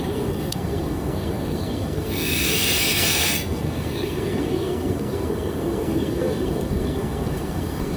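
A puff adder hissing once, a long even breath-like hiss a little over a second long starting about two seconds in, over a steady low rumble and a few faint high chirps.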